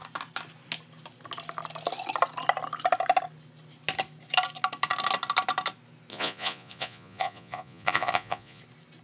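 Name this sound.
liquid pouring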